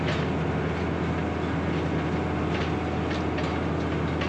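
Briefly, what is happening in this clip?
Tractor engine running steadily while towing a J&M gravity wagon over gravel, with the wagon's steel box and running gear rattling and clanking the whole way.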